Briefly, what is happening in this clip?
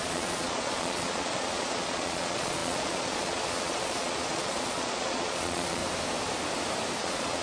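Water pouring over a concrete weir: a steady, even rush of falling water that starts and cuts off abruptly.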